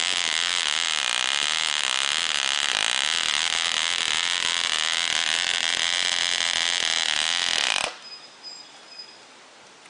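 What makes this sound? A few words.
model engine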